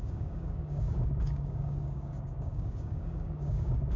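Car driving at low speed, heard from inside the cabin: a steady low rumble of engine and road noise.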